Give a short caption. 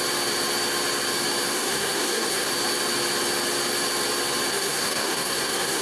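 Countertop blender running steadily, a constant whirr with a high motor whine, blending fresh turmeric root with water.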